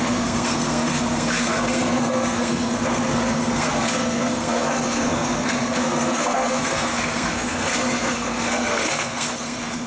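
Plastic grinder or shredder running with a steady hum while its belt conveyor feeds in plastic film, with irregular louder crunching and crackling about every two seconds as the material is cut up.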